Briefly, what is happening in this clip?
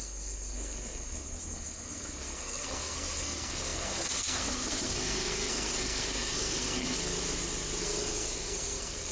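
Night-time crickets chirring steadily.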